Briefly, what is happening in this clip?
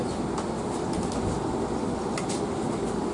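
Steady low background noise with faint, indistinct voices and a few light clicks.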